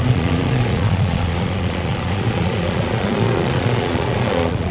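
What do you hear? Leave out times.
The engines of several full-size demolition derby cars running and revving together, rising and falling.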